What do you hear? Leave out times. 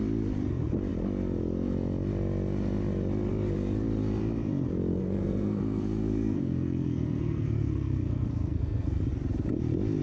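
Off-road dirt bike engine under race riding.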